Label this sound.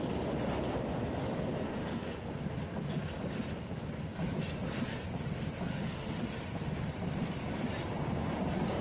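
freight train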